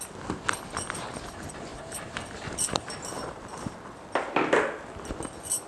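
A whiteboard being wiped with a duster and written on with a marker: scattered sharp clicks and taps, with a louder burst of rubbing near the end.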